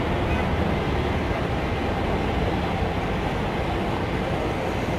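Distant roar of an Airbus A310's twin turbofan engines at takeoff thrust during the takeoff roll, a steady rumble mixed with road traffic.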